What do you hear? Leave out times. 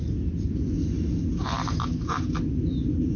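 A clear plastic cup of paint and a wooden stir stick being handled.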